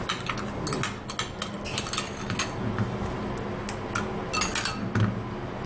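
Metal spoon stirring sugar into aloe vera gel in a small glass bowl, clinking and scraping against the glass in quick, irregular taps, with a lull about three seconds in.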